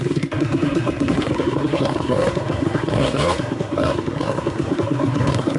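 Enduro dirt bike's engine running at low, steady revs with an even, rapid pulse. Short bursts of clatter and scraping break in around the middle and near the end.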